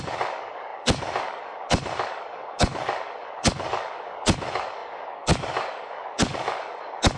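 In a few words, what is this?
pistol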